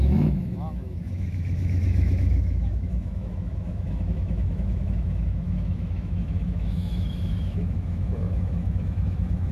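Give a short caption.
Classic car engines running at low speed as cars roll out of a lot.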